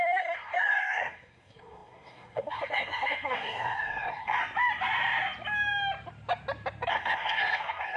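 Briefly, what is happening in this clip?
Several gamecocks crowing, one long crow after another and at times overlapping.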